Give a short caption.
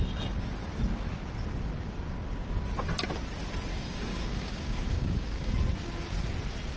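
Steady background road-traffic rumble.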